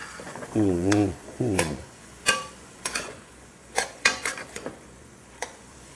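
Metal spoon stirring chopped onions, bell pepper and parsley sautéing in a metal pot, clinking and scraping against the pot several times over a soft sizzle. A short vocal sound is heard about a second in.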